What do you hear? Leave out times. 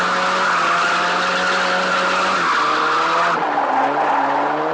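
Mazda MX-5's four-cylinder engine revving up and dropping back over and over while the car is drifted, with tyres squealing.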